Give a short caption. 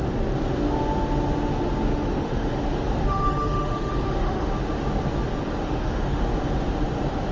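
Steady road and engine noise of a car driving, heard from inside its cabin.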